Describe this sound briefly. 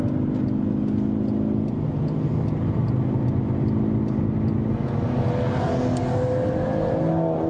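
Volkswagen Golf GTI Edition 35's turbocharged four-cylinder engine pulling hard on track, heard inside the cabin with road and tyre noise.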